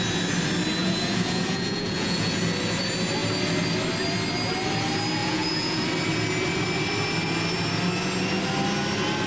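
Aircraft turbine engine running steadily, with several whining tones slowly rising in pitch over a constant rushing noise.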